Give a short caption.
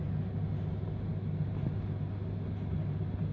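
Clicks of buttons and the browse knob on a Pioneer XDJ-RX DJ controller.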